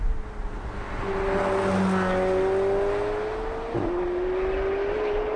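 McLaren 720S's 4.0-litre twin-turbo V8, on its standard exhaust, accelerating hard: the engine note climbs steadily, drops at an upshift about four seconds in, climbs again, and drops with another quick shift near the end.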